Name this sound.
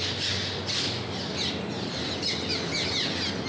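cliff swallow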